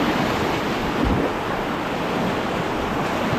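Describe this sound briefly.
Scattered knocks and bumps of a kayak being handled at the water's edge.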